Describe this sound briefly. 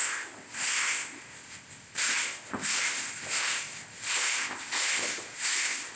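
Hands smearing and patting wet mud plaster onto a clay chulha, with faint wet slaps and scrapes.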